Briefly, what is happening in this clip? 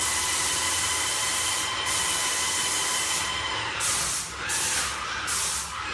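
Airless paint sprayer hissing as it sprays acrylic eggshell onto a wall.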